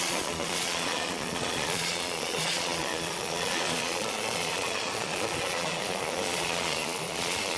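Container wagons of a freight train rolling past close by: a loud, steady rumble and clatter of steel wheels on the rails.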